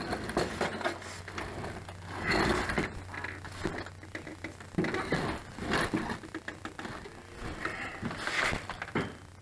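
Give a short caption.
Irregular metal clanks and clinks of a long hand tool working against the hydraulic pump and its mounting up under a B95 backhoe, some knocks ringing briefly.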